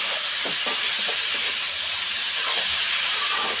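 Chopped potato, brinjal and adauri frying with masala in a pan, sizzling steadily while a spatula stirs them, with short scraping strokes against the pan now and then.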